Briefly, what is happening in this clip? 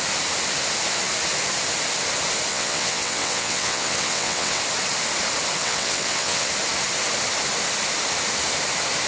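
Waterfall pouring down a rock face onto stones: a steady, unbroken rush of falling water, mostly hiss with little deep rumble.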